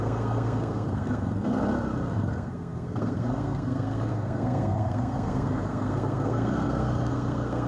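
ATV engine running at low trail speed, its pitch rising and falling with the throttle over rough ground, with one brief knock about two seconds in.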